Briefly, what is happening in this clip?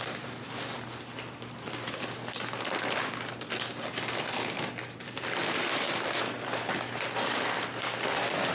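Brown kraft paper wrapping crinkling and rustling in irregular bursts as a parcel is unwrapped by hand.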